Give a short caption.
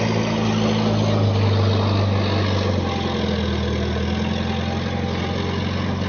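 Diesel engine of a small crawler bulldozer running under changing load as it pushes dirt and rock.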